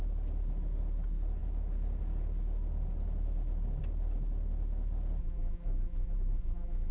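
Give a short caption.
Steady low rumble of a 4x4's engine running at low revs as the vehicle crawls up a rocky dirt trail.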